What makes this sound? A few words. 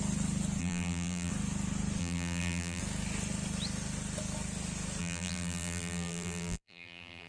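bird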